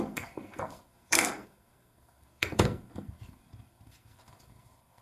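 Knocks and clatter of objects being handled and set down: a few small clicks, then two louder knocks about one and a half seconds and three seconds in, followed by fainter ticks.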